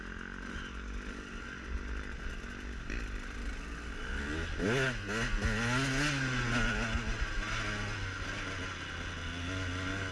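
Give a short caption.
KTM off-road motorcycle engine running under way, its pitch rising and falling as the throttle is opened and closed.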